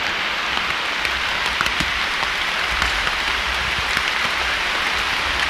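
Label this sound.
rain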